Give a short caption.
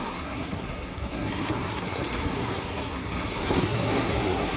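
Ocean surf breaking and washing up on a pebbly beach, swelling and ebbing with each wave.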